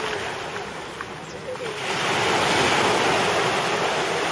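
Sea surf washing in the shallows, swelling to its loudest about two seconds in as a wave comes through.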